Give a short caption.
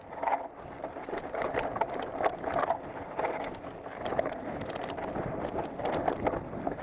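Mountain bike descending a rough dirt singletrack: a steady rush of tyres over dirt and loose stones, with frequent sharp rattles and knocks as the bike hits bumps.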